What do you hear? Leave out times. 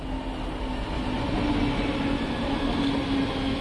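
Electric passenger train approaching and pulling into the station.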